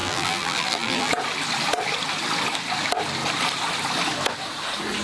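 Water running and splashing steadily, with a few sharp clicks.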